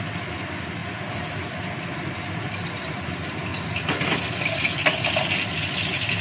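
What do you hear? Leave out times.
Gas stove burner flame burning steadily.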